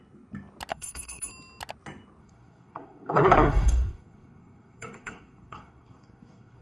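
Metal cutlery and dishes clinking at a meal: a quick run of bright ringing clinks about half a second in and a few more a little later. About halfway through comes one louder, short, muffled rush of noise.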